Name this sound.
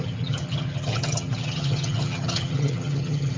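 pouring water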